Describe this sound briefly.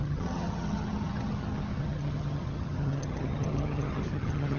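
Road traffic.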